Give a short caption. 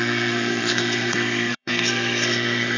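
Steady electrical hum with many overtones from the powered-up cutaway car teaching model, unchanging throughout.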